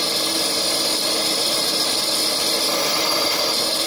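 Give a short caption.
Steady mechanical whine and hiss from a Lockheed C-5M Super Galaxy's ground-running systems while its aft cargo ramp lowers, with several steady tones that hold without a break.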